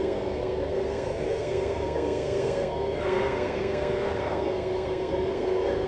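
Steady electric hum of operating-room equipment, with a short rasping, rubbing noise about three seconds in.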